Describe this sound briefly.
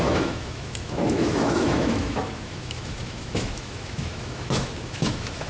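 Wood fire in a fireplace crackling.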